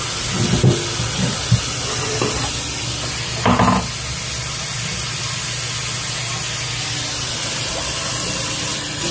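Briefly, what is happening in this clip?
Water running from a kitchen tap into a stainless steel sink, a steady rush.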